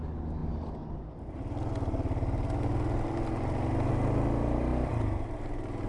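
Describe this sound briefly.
Kawasaki KLR 650 single-cylinder engine running at low revs.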